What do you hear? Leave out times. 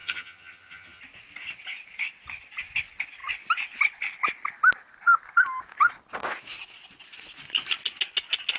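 Siberian husky puppies whining and yipping.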